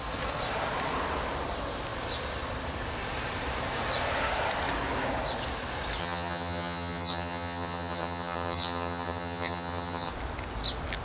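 Steady outdoor background rumble and hiss, with a few short high chirps scattered through it.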